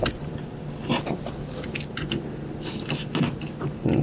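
Chinchillas chewing and crunching dry food: a scatter of small crunches and clicks, with a couple of louder knocks near the end.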